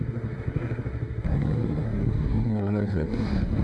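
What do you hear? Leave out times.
Motorcycle engine ticking over with a regular low pulse.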